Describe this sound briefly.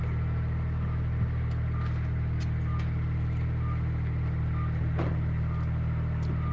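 A machine's engine running steadily with a low drone.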